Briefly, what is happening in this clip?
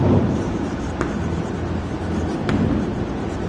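Chalk writing on a chalkboard: a steady scratching as words are written out by hand, with a few short sharp taps of the chalk striking the board.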